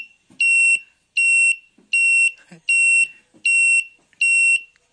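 Italika FT150 motorcycle's turn-signal beeper sounding a loud, high, even beep about once every 0.8 seconds, around eight times. The flasher is cycling and sending pulses down the grey wire, but the turn-signal lamps stay dark because that wire is broken further along the harness.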